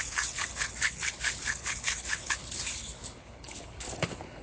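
Hand-twisted spice grinder grinding in quick, evenly spaced crunches, about five a second, stopping about two and a half seconds in. A single sharp knock follows near the end.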